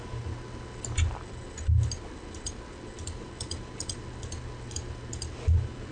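Computer mouse clicking: a scattered series of faint, sharp clicks, with three dull low thumps on the desk or microphone, the loudest about two seconds in.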